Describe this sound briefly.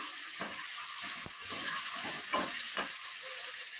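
Sliced onions and green chillies sizzling in hot oil in a non-stick pan, with a steady high hiss. A spatula scrapes and knocks against the pan many times at an irregular pace as they are stirred. This is the onion base, with a little ginger paste, being fried until golden and the ginger's raw smell cooks off.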